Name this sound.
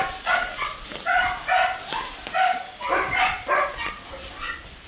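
dog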